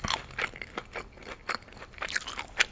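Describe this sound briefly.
Close-miked chewing of crisp breaded chicken wings, the coating crunching in many sharp, irregular bites with wet mouth sounds between.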